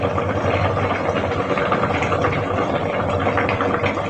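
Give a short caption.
Soyabean and potato curry simmering in a kadhai under an upturned steel plate used as a lid: a steady bubbling with faint small pops throughout.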